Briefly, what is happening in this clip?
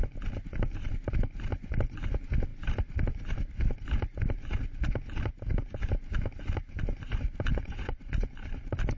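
Running footfalls on grass, a fast, even thud with every stride, with the jostling of the phone carried by the runner.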